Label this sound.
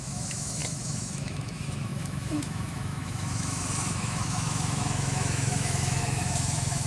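motor vehicle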